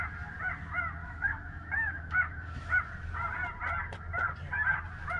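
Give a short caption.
Snow geese calling: many overlapping high, yelping honks over a steady low rumble.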